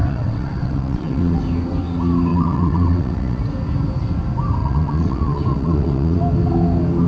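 Birds calling: a low hooting call repeats in stretches of a second or two, over short higher chirping calls and a steady high-pitched whine.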